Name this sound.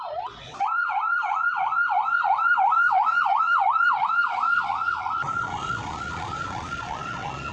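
siren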